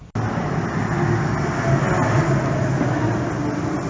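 A short silence, then from a fraction of a second in, the steady background hum and hiss of a shop interior.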